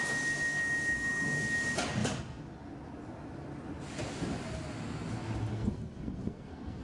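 Sliding doors of a Stockholm Metro C15 subway car closing. A steady high tone and a hiss of air stop as the doors thud shut about two seconds in. A second hiss of air comes about four seconds in, and a few clicks near the end.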